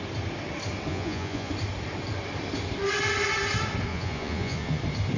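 A Lastochka (Siemens Desiro RUS) electric multiple unit passing close by, with a steady rumble and light regular wheel clicks over the rail joints, about two a second. A brief high-pitched tone sounds about three seconds in.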